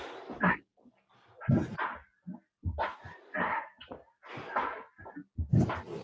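Heavy, huffing breaths and grunts of exertion from people doing burpees, in uneven bursts about a second apart, with a few dull thuds among them.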